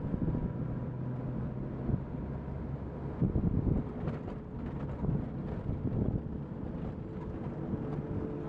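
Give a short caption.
Engine and road noise inside a moving vehicle's cab: a steady low engine drone.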